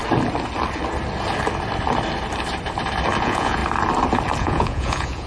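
A heavy diesel truck's engine runs at a low, steady rumble as a bulk cement tanker semi-trailer rolls slowly over loose gravel. The tyres crackle and crunch on the stones, most busily in the second half.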